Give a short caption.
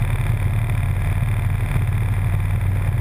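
Motorcycle cruising at a steady road speed: a loud, unbroken low rumble of engine, wind and road noise, with no change in revs.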